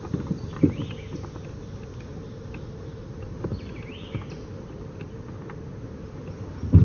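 Creekside insects buzzing faintly, with a few light knocks, then a louder cluster of thumps near the end as something is handled in the plastic kayak.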